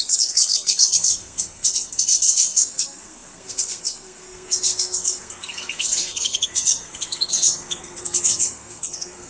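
Young European goldfinches chirping and twittering in quick runs of high, rapid notes, with short pauses between the bursts.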